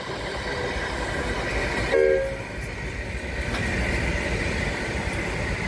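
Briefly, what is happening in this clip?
Diesel-hauled freight train approaching, growing louder.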